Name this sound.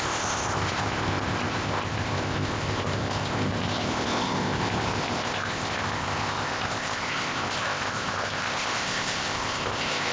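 rain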